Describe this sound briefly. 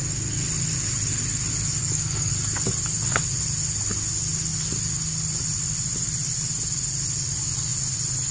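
Steady high-pitched drone of insects.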